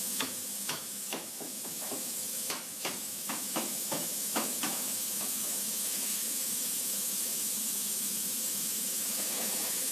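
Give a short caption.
Steady hiss of factory machinery.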